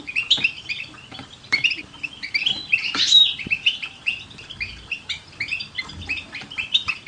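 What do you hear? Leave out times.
A group of European goldfinches twittering and singing together: a dense, unbroken chatter of quick overlapping notes, with now and then a high, thin call standing out above it.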